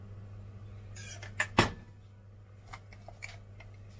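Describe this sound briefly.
A metal spoon handling diced rhubarb on puff pastry: scattered clicks and short scrapes.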